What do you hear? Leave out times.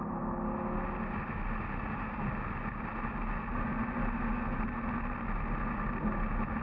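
Lamborghini Gallardo LP 570-4 Superleggera's V10 engine running under way, loud throughout.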